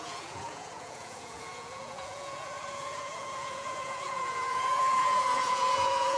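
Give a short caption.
Several electric Mini Mono RC racing boats running at speed around the course, their motors and propellers making a high, layered whine that shifts in pitch as the boats turn.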